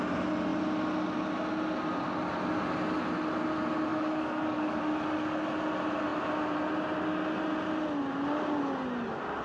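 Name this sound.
motor grader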